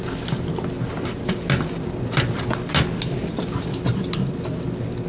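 Irregular small clicks, snaps and scrapes of hard plastic R/C car body parts being worked and pried apart by hand, with a few louder clicks in the middle.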